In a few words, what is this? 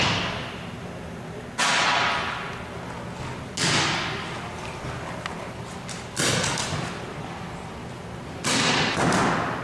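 paintball marker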